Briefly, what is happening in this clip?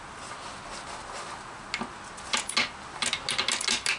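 Gearbox of an Aprilia Caponord ETV 1000 engine, opened on the bench, clicking and clattering metallically as its gears are worked by hand.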